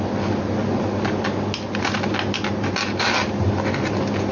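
Hard plastic filter parts and their blister packaging clicking and tapping in the hands as they are turned over, a few sharp clicks with the loudest about three seconds in, over a steady low hum.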